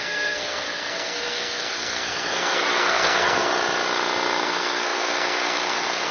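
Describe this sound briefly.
Mosmatic Hurricane Standard undercarriage cleaner blasting twin high-pressure water jets from its rotating spray bar against a plywood board, fed by a 3,500 PSI, 4 gallon-a-minute pressure washer. A steady, loud hiss of spray with the washer's machine running underneath.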